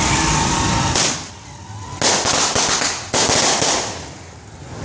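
Firecrackers going off: one sharp bang about a second in, then a quick string of cracks and bangs over the next two seconds.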